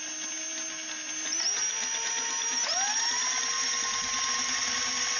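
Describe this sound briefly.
Handheld power drill with a twist bit boring the brake-line hole into a titanium bike frame's head tube.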